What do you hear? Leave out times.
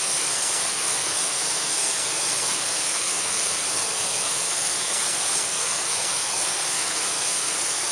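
Small waterfall running high after a typhoon.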